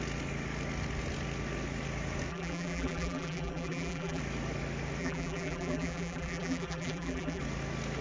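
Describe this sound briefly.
A subcompact tractor's Yanmar diesel and the towed Swisher Brush King rough-cut mower's gasoline engine running steadily together under load while mowing tall grass.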